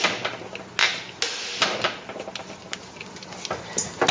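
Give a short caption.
Hammer striking a hand impact driver fitted with a Phillips bit, driven into the clutch screws of a 1975 Honda MR50 engine to break them loose: sharp metallic blows, about eight in all, mostly in pairs, each with a brief ring.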